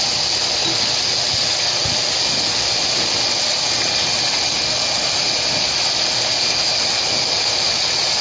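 Oliebollen dough balls deep-frying in hot oil: a steady, even sizzle of bubbling oil.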